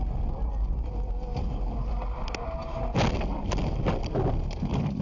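Vehicle road noise with wind on the microphone, a steady low rumble. About three seconds in comes a loud, sudden noisy burst, followed by a couple of smaller ones.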